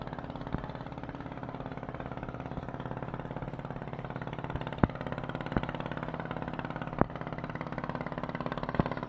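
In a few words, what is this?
boat engine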